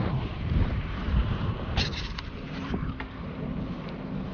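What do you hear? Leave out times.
Wind rushing over the microphone of a moving mountain bike, with a low rumble from the tyres on pavement.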